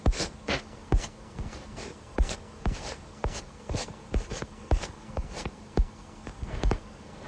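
Irregular light clicks and taps, about two a second, some with a short scratchy rustle after them.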